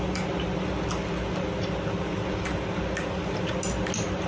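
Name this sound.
fork and plate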